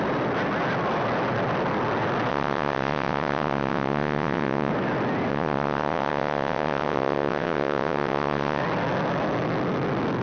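Atlas booster rocket engines firing at liftoff and during the climb: a loud, steady, unbroken rushing roar with no changes in level.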